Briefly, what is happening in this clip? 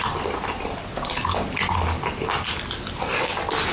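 Close-miked mouth sounds of someone biting and chewing a large meatball (bakso) coated in chili sambal: wet smacking and short crunchy clicks at an irregular pace.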